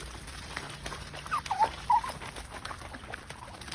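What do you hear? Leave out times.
A dog digging and splashing in a shallow channel of muddy running water.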